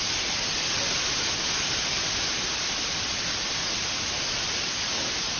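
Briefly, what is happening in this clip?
Marinated chicken breasts sizzling on the hot ribbed plate of a preheated electric contact grill: a steady hiss.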